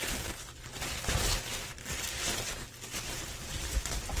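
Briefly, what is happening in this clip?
Bubble wrap and a plastic bag crinkling and rustling in irregular bursts as they are handled and pulled open.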